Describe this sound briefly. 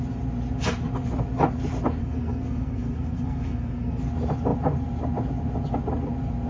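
Steady low machine hum with a couple of constant tones in it, and scattered light taps and clicks as ladyfinger biscuits are set down in a stainless steel pan.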